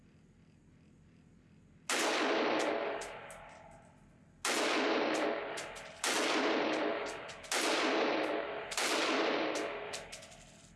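Five semi-automatic rifle shots from a Nemo Arms Battle Light Rifle in 6mm ARC, fired at an uneven pace a second or two apart, each with a long ringing echo in an indoor range.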